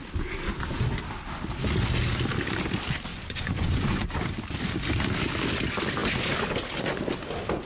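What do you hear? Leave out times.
Things being shifted and scraped around inside a dumpster, with a steady clatter of knocks, rustling and broken glass crunching and clinking underfoot.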